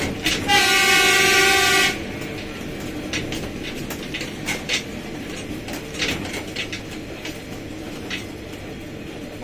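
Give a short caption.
Diesel locomotive running, with steady engine and wheel-on-rail noise, sounding its horn.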